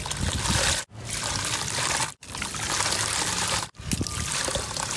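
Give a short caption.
Soft sand-cement chunks crumbling and dissolving as hands squeeze them in a basin of water, with wet trickling and sloshing. The sound swells and fades and is broken by four brief silent gaps.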